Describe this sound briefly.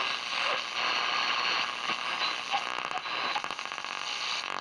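Valve (6AQ7) FM radio being tuned across the band through its speaker: hiss and static between stations, with crackles and a run of sharp clicks as the dial moves.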